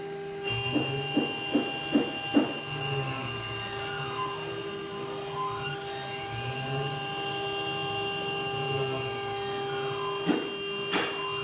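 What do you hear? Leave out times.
Mini CNC engraving machine cutting a brass seal.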